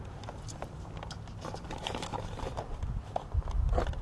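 Scattered small clicks and rustles of a steel tape measure being handled and stretched across a carpeted boat deck, with a brief low rumble about three and a half seconds in.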